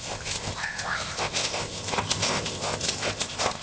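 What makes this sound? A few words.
hoofbeats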